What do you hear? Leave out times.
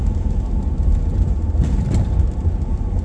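Steady low rumble of a car's engine and tyres on the road, heard from inside the moving vehicle.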